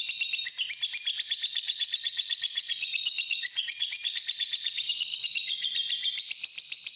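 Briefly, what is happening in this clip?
Lovebird giving the long 'ngekek' chatter.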